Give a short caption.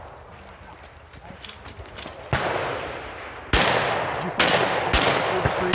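Shotgun shots.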